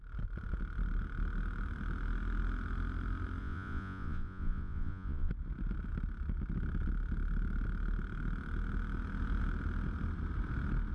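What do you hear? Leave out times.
Racing kart's engine running hard on board, its pitch climbing and falling over and over as it accelerates and eases off around the track, with a few brief sharp drops when the throttle is lifted.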